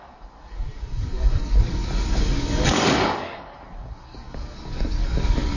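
A single pistol shot about two and a half seconds in, echoing around the indoor range, with irregular low rumbling movement and handling noise before and after it.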